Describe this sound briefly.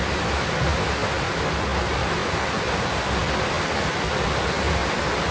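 Steady, even rushing noise, like a fan or hiss, with no distinct clicks or knocks in it.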